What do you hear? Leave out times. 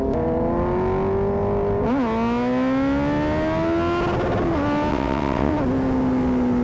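Kawasaki Z900's inline-four engine pulling hard.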